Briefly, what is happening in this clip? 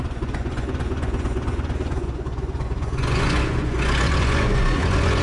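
A click.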